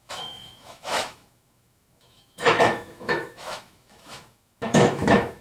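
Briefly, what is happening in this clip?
Irregular knocks, clunks and scrapes of a wooden mulberry bowl blank and cast-iron lathe parts being handled, with the lathe switched off: the blank is being set into a four-jaw chuck and the tailstock slid up along the bed and locked.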